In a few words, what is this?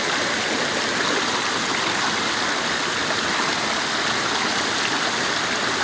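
stream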